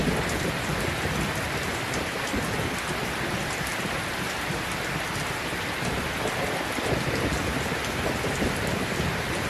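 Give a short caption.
Steady noise like heavy rain falling, with a deeper low rumble that swells up several times.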